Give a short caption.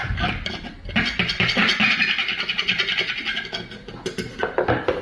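A palette knife scraping in quick, rapid strokes, working acrylic paint against a plastic palette.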